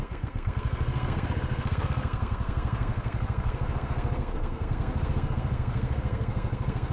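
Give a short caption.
Motorcycle engine running under way, its sound swelling and easing with the throttle.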